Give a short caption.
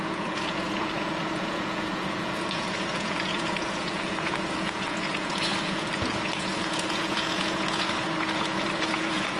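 Hot oil sizzling in a wok over a steady low hum.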